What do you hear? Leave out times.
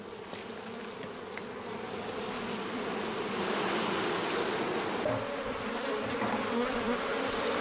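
Honeybees buzzing around an opened hive box, a steady hum that grows gradually louder as the colony is disturbed by frames being lifted out.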